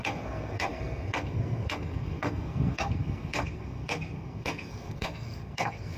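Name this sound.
hammer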